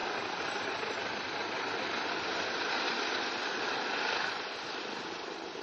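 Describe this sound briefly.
Rescue helicopter flying low and descending into snow, its rotor and turbine running steadily.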